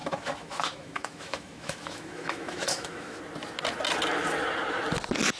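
Handling noise of a phone camera being moved about: irregular clicks, taps and knocks, with a stretch of rustling in the second half.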